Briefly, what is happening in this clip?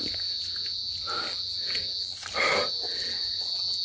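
Insects in the bush trilling: one unbroken, high-pitched trill, with a couple of faint soft sounds in between.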